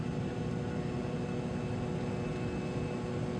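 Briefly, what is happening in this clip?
Steady cabin noise of a McDonnell Douglas MD-80 in flight: the rush of air and the drone of its tail-mounted Pratt & Whitney JT8D turbofans, with a few steady hum tones and no bangs or changes.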